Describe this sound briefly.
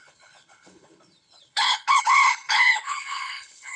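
Red junglefowl roosters.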